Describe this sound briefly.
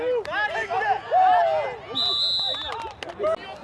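Many voices of players and sideline onlookers shouting and cheering over each other during and after a football play.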